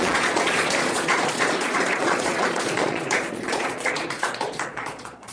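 Audience applauding, many people clapping at once, the clapping thinning out and dying away near the end.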